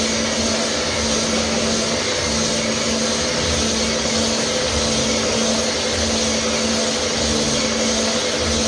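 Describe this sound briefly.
Cylinder honing machine running steadily with a fixed hum as its hone polishes a tractor engine block's cylinder liner.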